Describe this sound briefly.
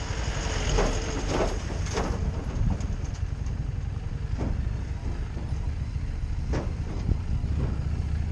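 Harley-Davidson Street 750's V-twin engine running under way as the motorcycle rides over a rough dirt track, a steady low rumble.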